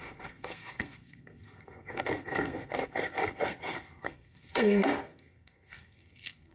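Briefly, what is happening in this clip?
Large knife cutting raw chicken wings in half on a plastic cutting board: irregular runs of scraping, sawing strokes with sharp knocks of the blade on the board.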